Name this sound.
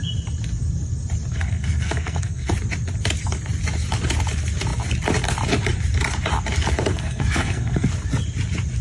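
packaging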